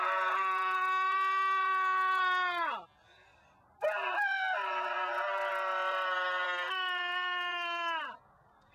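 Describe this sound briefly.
Four long, held pitched tones, each sagging down in pitch as it ends, with short gaps between them and each quieter than the one before.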